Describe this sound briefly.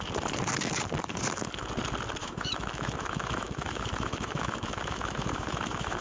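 Steady rushing wind and movement noise on a body-worn camera's microphone while walking a dirt forest trail.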